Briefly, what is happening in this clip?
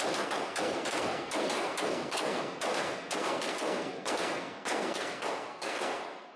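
AR-style rifle firing rapidly in an indoor range, each shot trailed by room echo. A few shots come first.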